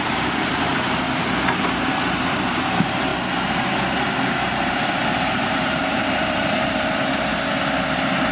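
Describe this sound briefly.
Heavy diesel engines of a SANY motor grader and Sakai SV521DF vibratory road rollers running steadily as they spread and compact a gravel road base.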